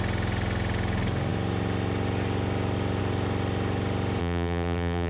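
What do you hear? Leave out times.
Gas pressure washer's 11 hp Briggs & Stratton I/C engine running steadily while the wand sprays.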